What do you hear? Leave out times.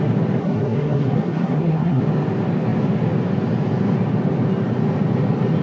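Tractor engine running steadily under load, heard from inside the cab as an even hum.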